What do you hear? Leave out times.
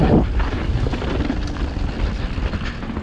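Wind buffeting the microphone during a mountain-bike descent, with the tyres on rough trail and the bike rattling and knocking over bumps.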